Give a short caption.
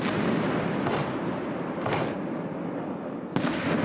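Professional aerial fireworks display: shells launching and bursting in a continuous rumbling barrage.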